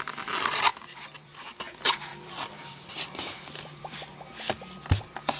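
An Apple Wireless Keyboard's cardboard box being opened by hand: cardboard sliding and rubbing, with scattered small clicks and taps, and one dull thump about five seconds in.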